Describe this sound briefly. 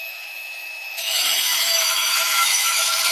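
Cordless angle grinder cutting a clay roof tile, its disc whining under load.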